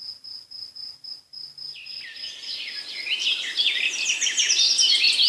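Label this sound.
birds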